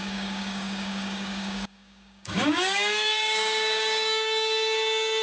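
A steady low hum, cut off by a short silence about two seconds in; then the CNC machine's compact router spindle starts up, a whine rising quickly in pitch and settling into a steady high whine.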